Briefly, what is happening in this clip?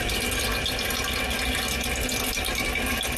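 Toilet tank refilling: a steady hiss of water running in through the fill valve of an old 3.5-gallon tank, with a few faint ticks and drips.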